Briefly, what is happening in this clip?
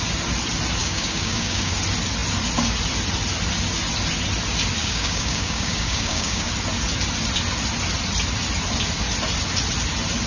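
Steady rain falling, an even hiss with faint scattered ticks of individual drops.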